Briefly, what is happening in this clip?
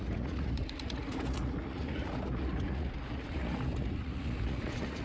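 Wind buffeting the microphone of a camera on a Giant Reign mountain bike descending a dirt singletrack, with the tyres rolling over dirt and the bike rattling over bumps.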